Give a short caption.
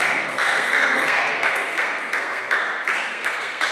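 Celluloid-plastic table tennis ball being struck back and forth in rallies: rapid sharp clicks off the rubber-covered bats and the table top, echoing in the hall.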